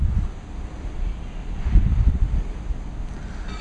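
Wind buffeting the microphone: a low rumble with two stronger gusts, one at the start and one about two seconds in.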